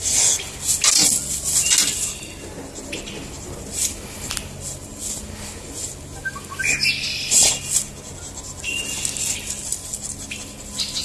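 Boxer dog sniffing with its nose in dry leaves and wood chips, in short breathy bursts, with two louder, sharper bursts about half a second in and near seven and a half seconds in.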